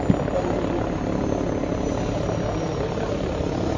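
Turbine-powered radio-controlled scale model Lama helicopter in flight: a steady rotor rush with a high turbine whine that slowly falls in pitch. A brief thump about a third of a second in.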